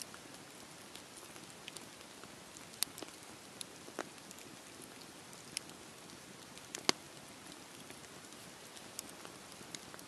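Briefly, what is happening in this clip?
Wood campfire burning: a steady hiss from the flames, with sharp pops and crackles from the burning logs at irregular intervals.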